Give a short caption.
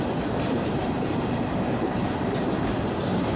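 CSX coal hopper cars rolling past on steel rails: a steady rumble of wheels on track with rapid clicking as the wheels cross rail joints.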